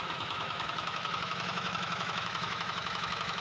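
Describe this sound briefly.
Jiangfa R185 10 hp single-cylinder diesel engine running with a steady, rapid knock of its firing strokes.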